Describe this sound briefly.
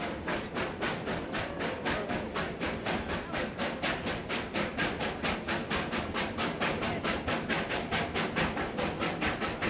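Steam locomotive working.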